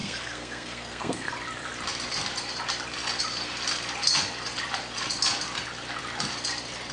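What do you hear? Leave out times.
A Doberman puppy moving about on a hardwood floor.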